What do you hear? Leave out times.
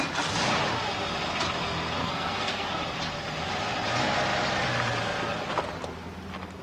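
A car door shuts with a loud slam after a few light clicks.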